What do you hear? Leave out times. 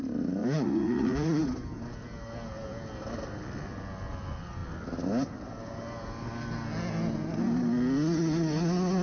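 KTM 150 SX single-cylinder two-stroke motocross engine being ridden hard on a track, revving up and down repeatedly as the throttle is opened and chopped. It is loud under throttle and drops to a lower, quieter note during several short off-throttle stretches.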